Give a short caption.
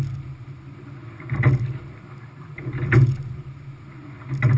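Quad sculling shell being rowed: a surge of noise with each stroke, with a sharp knock as the oars work and water rushing along the hull.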